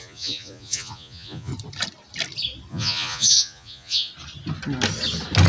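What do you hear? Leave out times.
Liquid spray mix pouring from a knapsack sprayer tank into another sprayer's tank through its filter basket.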